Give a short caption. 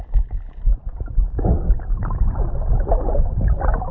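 Muffled underwater water noise with irregular gurgles, as heard by a camera below the surface.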